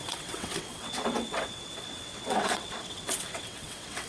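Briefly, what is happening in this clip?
Scattered light clicks and soft rustling of small hand tools being handled as pliers are picked up, with a faint steady high-pitched whine in the background.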